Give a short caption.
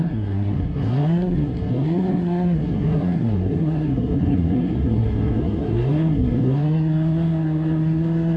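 Ultra4 off-road race buggy's engine, heard from inside the cockpit, revved up and let fall again in repeated short bursts as the car crawls over rocks at walking pace.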